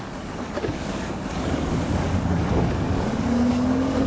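Wind buffeting the microphone and water rushing past a fast-moving inflatable boat. About three seconds in, the steady hum of an outboard motor comes in.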